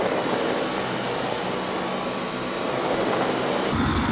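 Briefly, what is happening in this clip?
Stick vacuum cleaner running steadily over a woven rug, a motor noise with a thin high whine.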